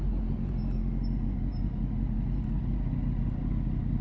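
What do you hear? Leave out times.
Car driving.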